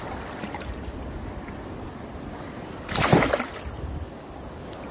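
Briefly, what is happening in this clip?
Water splashing as a coho salmon is handled in the net in the shallows.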